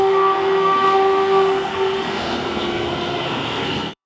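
Diesel locomotive horn sounding one long blast of about three seconds, which then trails off into a fainter lower tone. The sound cuts off suddenly near the end.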